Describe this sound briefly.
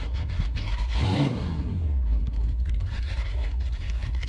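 Ford 302 Cleveland V8 idling with no exhaust fitted, running straight out of the pipes, with a heavy low note.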